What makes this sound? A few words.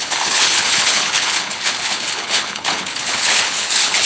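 aluminium foil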